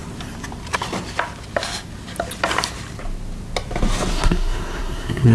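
Clicks, light knocks and rubbing as a graphics card with its plastic blower-cooler shroud is handled and turned over on a cloth desk mat. Near the end comes a brief low hum, the loudest sound.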